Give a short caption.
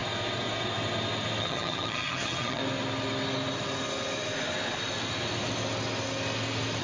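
Hydraulic pump and electric motor of a 400-ton Williams & White bulldozer press running steadily.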